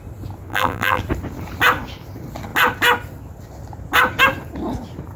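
Pomeranians barking: seven short, sharp yaps, mostly in quick pairs about a third of a second apart.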